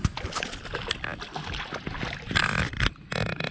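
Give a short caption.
Hooked smallmouth bass splashing at the surface beside a boat as it is played in and landed.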